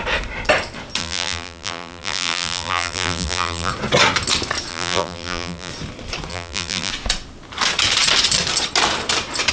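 Small fluffy dog excited at the offer of a walk, moving about: a run of quick clicks and scuffles, with one louder sharp sound about three and a half seconds in and a flurry of clicks near the end.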